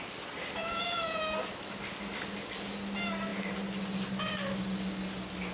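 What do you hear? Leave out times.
Somali kittens meowing.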